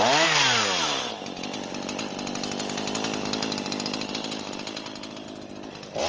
Sound effects > Other mechanisms, engines, machines
Small Chainsaw 3
A small chainsaw cutting down overgrown bushes. Rode NTG-3 (with Rycote fuzzy) into Sound Devices MixPre6. Recorded June 2nd, 2025, in Northern Illinois.
chainsaw, firewood, lumberjack, tree